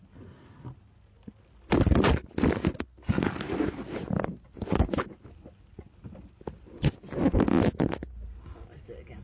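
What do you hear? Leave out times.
Car engine idling with a steady low hum under quiet mumbled talk.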